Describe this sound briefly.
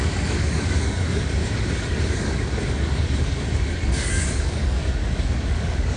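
Union Pacific freight cars rolling past close by with a steady rumble and clatter of wheels on the rails.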